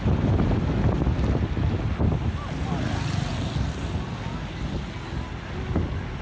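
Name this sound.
wind noise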